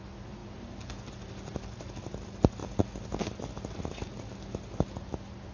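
A cat thrashing about on carpet after a feather wand toy: a rapid, scratchy high rustle of paws, claws and feathers from about half a second in until near the end, with a couple of dull thumps as it lands.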